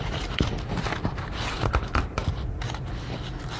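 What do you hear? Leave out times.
Pages of a hardcover picture book being turned and handled: faint paper rustling with a few light clicks and taps.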